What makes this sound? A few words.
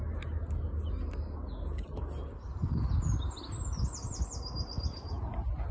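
bird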